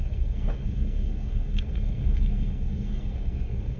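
Passenger train running along the track: a steady low rumble of wheels and carriage.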